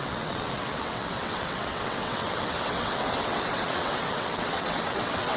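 Steady rain falling on a garden and wet stone patio, a dense, even hiss that grows a little louder about two seconds in.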